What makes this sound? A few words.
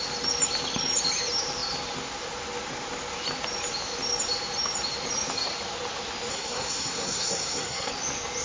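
songbird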